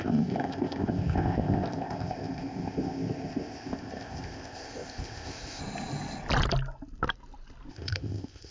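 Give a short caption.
Underwater bubbling and gurgling, typical of a scuba diver's exhaled bubbles, with scattered sharp clicks.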